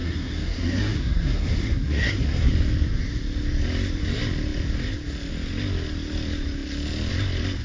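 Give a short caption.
Dirt bike engine running on a forest trail, heard from a helmet camera.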